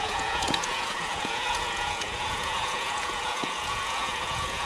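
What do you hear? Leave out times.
Mountain bike ridden over a rough dirt and rock trail: steady tyre and drivetrain noise, with sharp knocks and rattles as the bike hits rocks.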